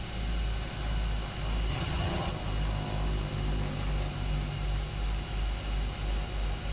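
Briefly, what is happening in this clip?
The de Havilland Canada DHC-6 Twin Otter's two PT6A turboprops running at low taxi power, heard from the cockpit, as the aircraft clears the runway after landing.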